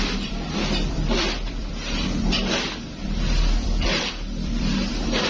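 Shredded plastic flakes rattling and sliding as a box is scooped into a pile of them and tipped out, about five swishes roughly a second and a quarter apart, over a low steady hum.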